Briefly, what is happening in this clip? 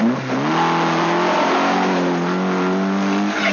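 An open two-seater trials car's engine revving hard under load as it climbs a steep, rough, muddy trials hill. The note rises and falls several times.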